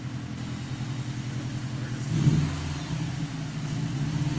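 Subaru WRX's turbocharged flat-four idling with a pulsing note through an aftermarket SPT exhaust and Cobb downpipe, blipped briefly about halfway through before settling back, with a smaller rise near the end.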